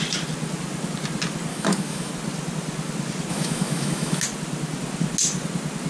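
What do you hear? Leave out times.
Scattered clicks and light knocks of a folding pocket knife being opened and laid down, and of its box and packaging being moved around on a tabletop.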